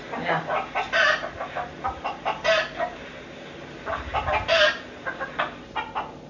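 Small curly-coated white dog giving quiet, half-hearted 'fake' barks: about five short stuttering bouts of quick little yaps and chuffs with pauses between.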